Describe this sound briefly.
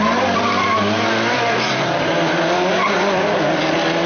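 Rally car engines revving hard through bends, the pitch climbing and falling again and again with gear changes and lifts off the throttle.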